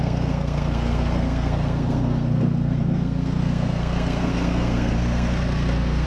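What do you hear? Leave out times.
Two-stage gas snowblower's engine running steadily.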